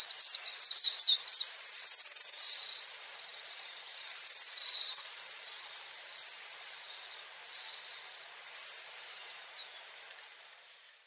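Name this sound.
house swift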